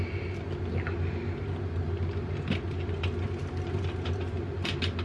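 A cyclone vacuum's plastic dust bin being knocked by hand to shake loose dust caked on its walls: scattered sharp knocks, then a quick run of louder knocks near the end. A steady low hum runs underneath.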